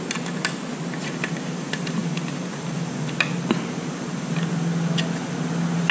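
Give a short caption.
Light scattered clicks and ticks of a small screwdriver and screw working in a clear plastic helmet visor as a tear-off post is screwed on.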